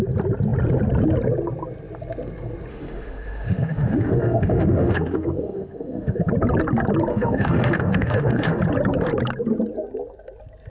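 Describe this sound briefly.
Scuba diver breathing through a regulator underwater.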